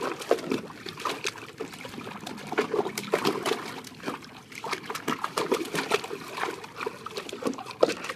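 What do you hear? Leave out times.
Old English Bulldogge pawing and splashing water in a shallow plastic kiddie pool: continuous, irregular splashing and sloshing.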